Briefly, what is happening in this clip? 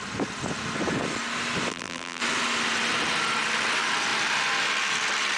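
Massey Ferguson 3085 diesel tractor pulling an Amazone Catros disc harrow through tilled soil as it passes close by.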